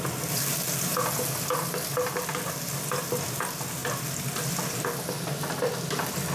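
Minced garlic sizzling in hot bacon fat in a non-stick wok, stirred with a wooden spatula in strokes about twice a second. A steady low hum from the kitchen range hood runs underneath.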